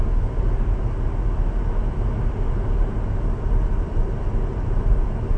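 Steady low rumble of a car driving, its engine and tyre noise heard inside the cabin through the dashcam's microphone. It cuts off suddenly to silence near the end.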